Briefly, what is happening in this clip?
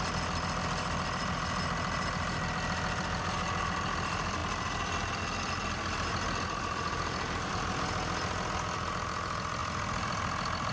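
Dodge Ram 2500's 5.9-litre 24-valve Cummins inline-six turbo diesel idling steadily.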